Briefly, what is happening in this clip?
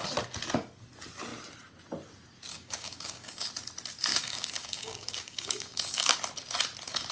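Foil Panini Prizm football card packs crinkling as they are handled and one is torn open.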